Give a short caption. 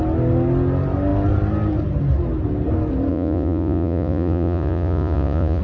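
2005 Aston Martin Vanquish S's 5.9-litre V12 accelerating hard, heard from inside the cabin: the revs climb and drop back at each upshift of its paddle-shifted gearbox.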